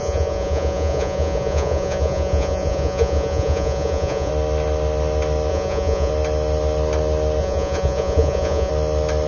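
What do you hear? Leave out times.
Electric air pump running steadily with a fast pulsing hum, inflating a slowly leaking tire. It grows slightly louder over the stretch.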